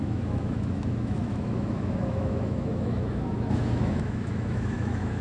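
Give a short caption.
Indistinct voices of people talking in the background over a steady low mechanical hum.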